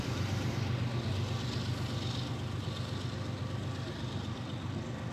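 Double-stack intermodal freight train rolling past: a steady rumble of container cars' wheels on the rails.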